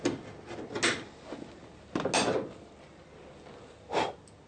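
Wooden plank being handled against the boat's stem: a few sharp wooden knocks and short scraping rubs, with pauses between them.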